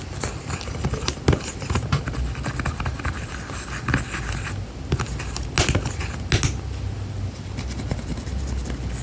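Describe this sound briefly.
A plastic spatula scraping powder out of the pressed eyeshadow pans of a palette: soft scratching, broken by a few sharp clicks and taps of the tool against the pans, several of them in pairs.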